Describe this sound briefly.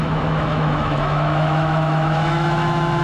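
Race car engine heard from inside the cockpit at full racing speed.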